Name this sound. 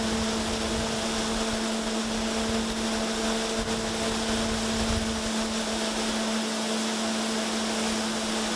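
grain auger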